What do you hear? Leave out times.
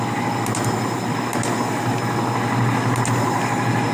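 Computer mouse clicking: about half a dozen sharp single clicks, irregularly spaced, over a faint low hum.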